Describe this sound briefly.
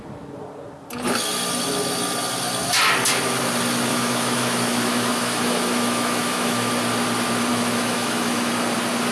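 Goodman packaged heat pump starting up in heat mode in very cold weather.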